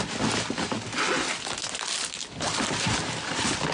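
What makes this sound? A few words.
plastic packaging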